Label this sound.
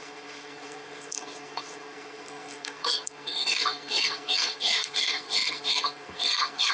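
scissors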